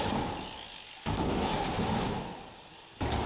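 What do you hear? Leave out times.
Mountain bike tyres rolling over skatepark ramps.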